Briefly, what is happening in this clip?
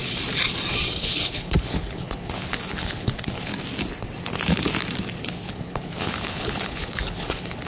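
Hands crushing and squeezing blocks of reformed gym chalk in loose powder: soft crunching and crumbling with scattered sharp crackles and a few dull thumps.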